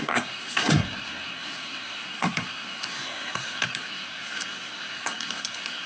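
A studio door thudding shut about half a second in, then scattered clicks and taps as things on the desk are handled.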